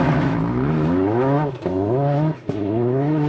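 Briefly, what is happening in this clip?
Ford Focus WRC rally car's turbocharged four-cylinder engine accelerating hard, its pitch climbing and falling back at each gear change.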